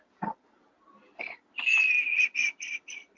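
A three-month-old baby's high-pitched squealing: one squeal held for most of a second, then a quick run of short squeaky whimpers, about five a second. Two brief sounds come before it.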